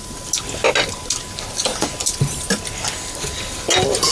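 Scattered light clicks and clinks of a metal ladle in a cooking pot and of metal plates, at an irregular pace.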